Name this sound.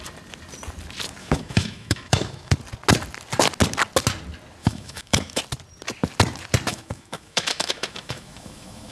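taps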